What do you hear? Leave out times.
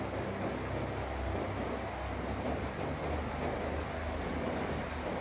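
Muddy floodwater rushing past in a steady, loud roar: a flash flood running across a road.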